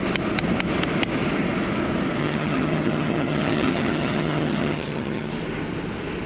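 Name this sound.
forge fire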